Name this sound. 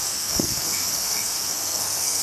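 insects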